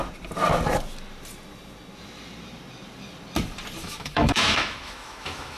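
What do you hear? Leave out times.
Kitchen handling noises: scattered knocks and clunks.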